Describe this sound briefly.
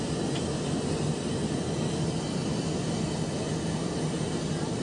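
Steady cabin roar of a jet airliner in flight, engine and airflow noise heard from inside the cabin, with a low steady hum underneath.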